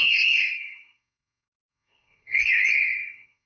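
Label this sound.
lory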